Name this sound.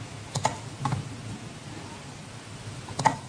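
computer mouse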